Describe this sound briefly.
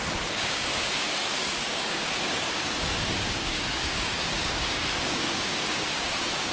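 Powerscourt Waterfall, about 120 metres high, plunging onto the rocks and pool at its foot, heard from close under the falls: a loud, steady rush of falling water.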